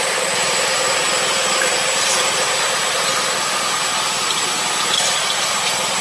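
Steady background hiss with a faint, even hum and a thin high steady tone, broken only by a couple of faint clicks.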